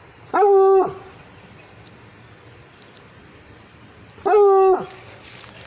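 Black-and-tan hound barking twice, about four seconds apart. Each bark is a held, pitched call about half a second long.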